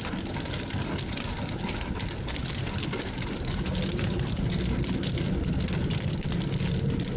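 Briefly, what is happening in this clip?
Car engine running, heard from inside the cabin, with light rain ticking on the windshield.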